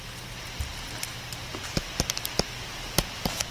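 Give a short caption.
Stylus tapping on a tablet screen: a few separate taps.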